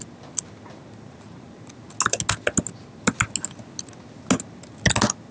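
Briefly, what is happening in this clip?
Typing on a computer keyboard.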